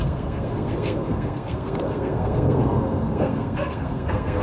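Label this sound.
dog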